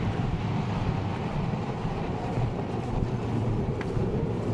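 A steady outdoor rushing noise of wind and passing traffic.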